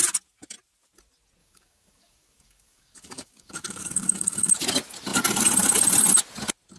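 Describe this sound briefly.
Saw strokes cutting a small knife-handle block clamped in a bench vise, heard as several separate stretches of rasping, the last the loudest, with abrupt gaps between them.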